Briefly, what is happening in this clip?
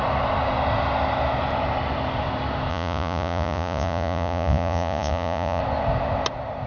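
Diesel engine of a John Deere tractor running steadily as it pulls a loaded grain trailer.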